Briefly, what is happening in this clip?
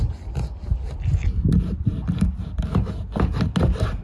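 Large knife sawing through a whole catfish on a wooden cutting board as it is cut into steaks.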